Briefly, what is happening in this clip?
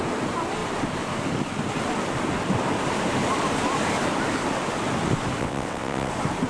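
Sea waves washing and lapping in shallow surf, a steady rushing wash, with wind buffeting the microphone.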